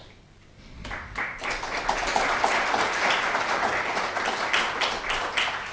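Audience applauding, faint, starting about a second in and dying away near the end.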